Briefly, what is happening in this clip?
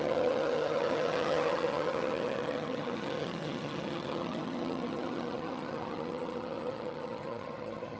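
Class 91 electric locomotive and InterCity 225 coaches moving slowly past along the platform: a steady running hum with a few held tones over wheel noise.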